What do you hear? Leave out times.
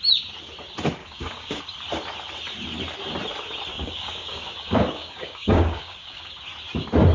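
A pen of day-old chicks peeping all together in a dense high chorus.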